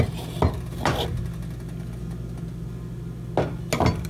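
Kitchen dishes knocking and clinking on a countertop: three sharp knocks in the first second and three more near the end, each with a short ring. A steady low hum runs underneath.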